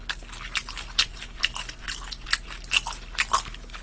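Close-miked chewing of a bite of battered, meat-stuffed fried chili pepper (gochu twigim): a fast, irregular run of small wet clicks and crunches.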